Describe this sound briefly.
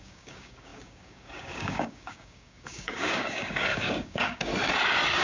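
Hand carving with a wooden-handled gouge struck by a red mallet.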